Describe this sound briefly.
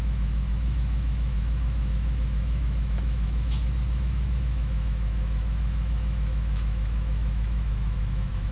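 Ford SVT F-150 Lightning's supercharged V8 idling with a steady low rumble while the truck sits in gear, being run through each gear so fluid fills the newly installed 4R100 valve body.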